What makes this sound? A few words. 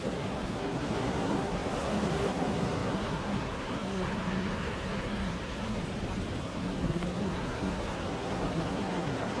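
rain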